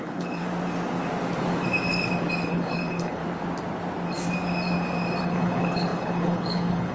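NJ Transit Multilevel double-deck passenger coaches rolling slowly along the platform, their wheels giving high, on-and-off squeals over a steady low hum.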